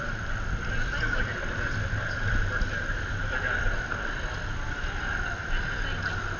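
Steady background hum of an indoor climbing hall, with faint scattered knocks and taps.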